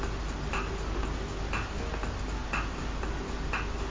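Clock ticking at an even pace, a stronger tick about once a second with a fainter tick between, marking the pause given to think before the quiz answer.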